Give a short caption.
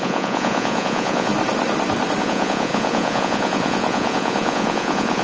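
BMW M62TU 3.5-litre V8 idling steadily, heard from over the open engine bay: an even, healthy idle.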